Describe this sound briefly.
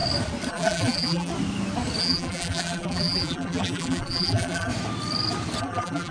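A large knife slicing raw pork on a wooden cutting board, with soft cuts and knocks. Behind it an insect chirps steadily.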